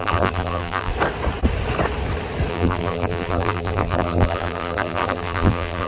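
Wind buffeting the microphone and low road rumble from a loaded touring trike rolling downhill, with irregular knocks and rattles several times a second.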